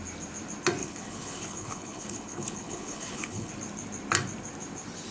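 Wooden spatula stirring chicken and tinda in a cooking pot, knocking sharply against the pot twice, about a second in and again past four seconds, with a few lighter scrapes and ticks. A steady, high, pulsing chirp runs underneath.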